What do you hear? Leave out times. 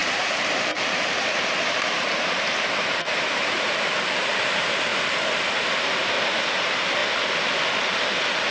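Steady rush of a rocky creek's running water.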